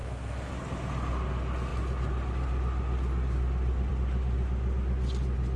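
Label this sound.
truck engine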